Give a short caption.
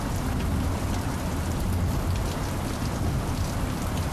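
Steady rain falling on a surface.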